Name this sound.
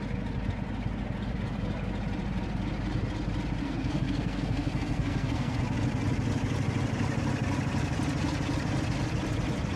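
diesel locomotive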